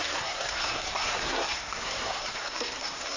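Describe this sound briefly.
Water swishing and splashing along the hull of a small boat moving slowly through calm river water, coming in irregular surges.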